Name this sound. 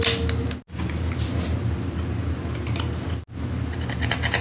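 eyeshadow scraping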